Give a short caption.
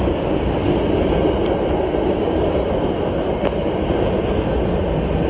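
Freight cars of a CSX mixed train rolling past at close range: a loud, steady rumble of wheels on rail.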